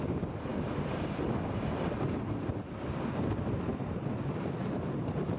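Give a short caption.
Wind buffeting the microphone over the steady rumble of an Airbus A321's jet engines as the airliner rolls slowly along the runway.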